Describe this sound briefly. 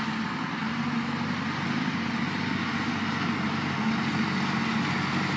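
Heavy tipper truck's engine running steadily while its raised dump body unloads dirt.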